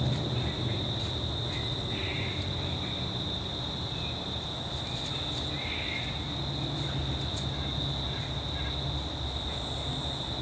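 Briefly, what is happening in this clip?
Crickets trilling steadily in a faint, high, unbroken chorus, over a low background rumble.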